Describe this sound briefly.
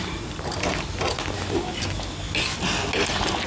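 Spoons and forks clinking and scraping against steel plates in irregular light clicks as people eat.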